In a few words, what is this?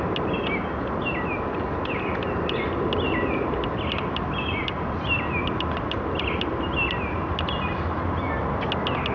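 bicycle ride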